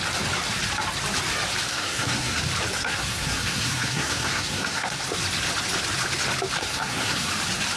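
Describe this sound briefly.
Meat cleaver chopping pork on a wooden board: sharp knocks at irregular intervals. Chickens are heard in the background.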